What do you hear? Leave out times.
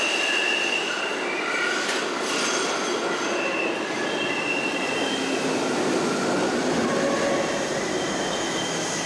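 New York subway R-32 train running on the rails.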